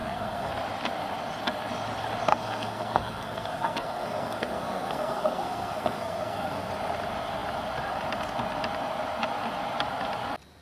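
LGB garden-scale model train running along its track, heard from a wagon in the train: a steady hum of motor and rolling wheels with irregular sharp clicks over the rail joints. It cuts off abruptly near the end.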